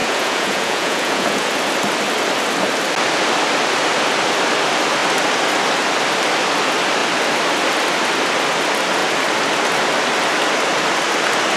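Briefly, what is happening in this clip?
Rushing water from a creek's cascades and waterfall, a steady even hiss.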